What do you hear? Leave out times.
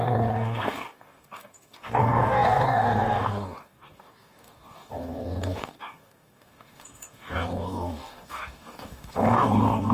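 Pit bulls growling in play during a rope-toy tug-of-war.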